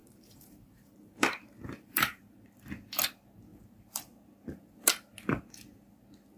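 Fingers pressing and poking a lump of glitter slime on a tabletop, giving about nine irregular sharp sticky pops and clicks.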